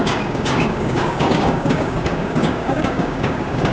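Metal chain clinking and rattling in quick, irregular clanks as a manual chain hoist is worked to lift a log, over a steady background noise.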